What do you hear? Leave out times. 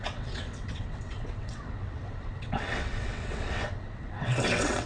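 A person slurping noodles from spicy noodle soup.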